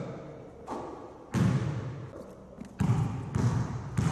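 A basketball bouncing hard on a court floor: about six irregularly spaced heavy bounces, each fading with a short echo.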